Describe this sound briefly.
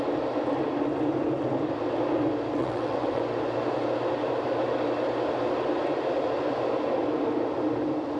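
Road and engine noise inside a Toyota Vellfire's cabin while driving, sped up to triple speed so it sounds higher-pitched.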